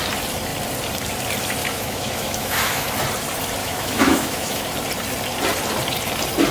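Meatballs sizzling on a grill: a steady hiss of cooking fat, with a few louder pops.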